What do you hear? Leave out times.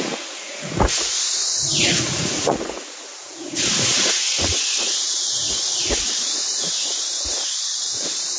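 Die-casting machine's multi-nozzle spray head spraying release agent into the open die, a steady hiss.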